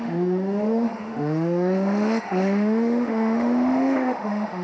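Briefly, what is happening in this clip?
Toyota JZX81's straight-six engine revving hard through about five rising pulls, dropping back between each, as the car is drifted. Tyre squeal runs beneath the engine.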